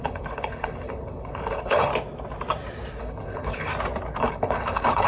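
Cardboard Funko Pop box being handled and opened by hand: scattered taps and scrapes of the packaging, with a sharper knock about one and a half seconds in and a run of quick clicks near the end.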